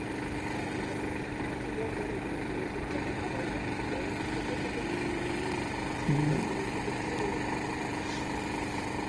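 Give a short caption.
Car engine running at a steady idle, with short bits of faint voices.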